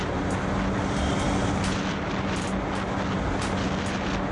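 Yamaha WaveRunner jet ski's engine running steadily at cruising speed, with one constant pitch over a dense rush of noise. Irregular short slaps of the hull on the chop come through on top.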